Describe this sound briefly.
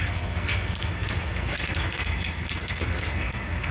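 Light clicks and taps of balsa wood pieces being handled and fitted into a model airplane fuselage frame, over a low steady hum.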